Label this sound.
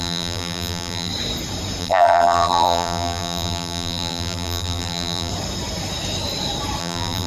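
dog and crickets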